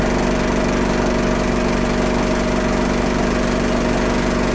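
Film projector running: a steady motor hum with several constant tones over an even hiss.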